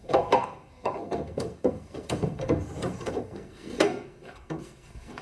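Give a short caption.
Irregular clinks and knocks of hands and a nut working inside a pickup's hollow steel door shell, fitting the outside door handle onto its studs.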